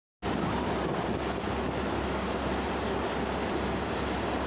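Rigid inflatable boat under way: wind rushing over the microphone and water rushing past the hull, over a steady low engine hum. It starts abruptly about half a second in.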